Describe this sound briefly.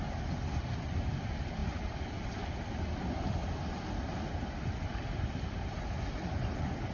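Sea waves washing against breakwater rocks at night: a steady surf noise with a deep rumble underneath.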